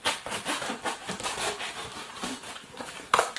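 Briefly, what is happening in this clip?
Large cardboard speaker box being handled and opened by hand: a run of scraping and rustling with sharp knocks and clicks of the cardboard.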